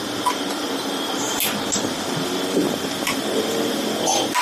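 Several sharp metal taps, spaced irregularly, from a hammer striking a screwdriver held against a starter motor's carbon brush holder clamped in a steel vise, working loose a grounded part. The loudest taps come about a second in and near the end.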